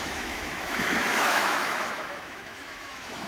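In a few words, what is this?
waves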